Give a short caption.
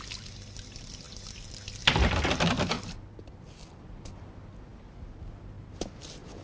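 Water splashing and trickling in a kitchen sink as dishes are washed by hand.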